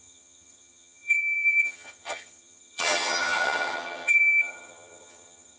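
Shot timer start beep, then about 1.7 seconds later a single shot from a Smith & Wesson M&P pistol drawn from concealment, ringing out and fading; a second, shorter timer beep follows just over a second after the shot. Crickets trill steadily throughout.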